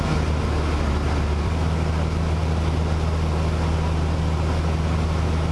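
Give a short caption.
Light aircraft's engine and propeller running steadily in level flight: a constant low drone heard inside the cabin.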